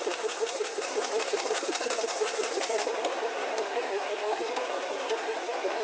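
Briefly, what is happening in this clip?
Paper-processing machinery running, a sheet feeder and rotary slitter.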